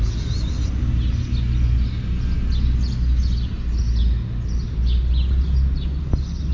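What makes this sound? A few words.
bird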